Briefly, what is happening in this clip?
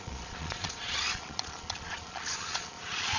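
Small electric RC rock-crawler truck driving over rough concrete.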